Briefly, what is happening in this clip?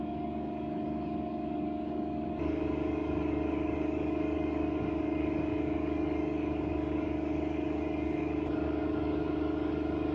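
A steady mechanical hum of several held tones, like an engine running.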